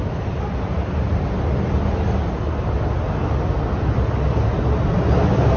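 Steady low rumble of street traffic, growing slowly louder toward the end.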